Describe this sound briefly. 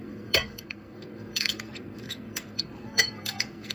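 Scattered sharp clinks and taps against a glass mixing bowl as dough ingredients are added and worked in, over a steady low hum.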